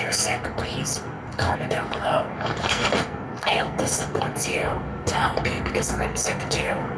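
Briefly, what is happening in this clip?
Close handling noises: rapid clicks and crinkles of a plastic package being handled, mixed with soft whispered speech.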